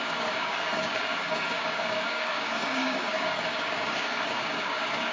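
Homemade electric-motor wood lathe running steadily with a hand chisel scraping and cutting the spinning wooden baluster, a continuous even hiss with a faint steady hum.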